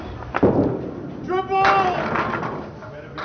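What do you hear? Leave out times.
A candlepin bowling ball is thrown.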